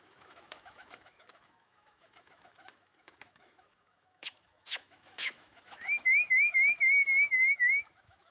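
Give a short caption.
Whistled calls to bring pigeons down.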